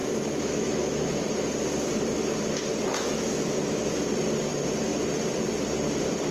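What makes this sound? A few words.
forklift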